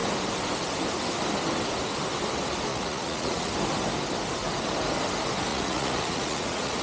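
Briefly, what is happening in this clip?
Steady rushing of a large waterfall in full flow, an even wash of noise with no breaks.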